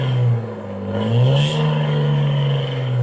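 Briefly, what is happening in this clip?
BMW E36's M52 inline-six running through its newly fitted muffler and exhaust valve, idling and revved in blips.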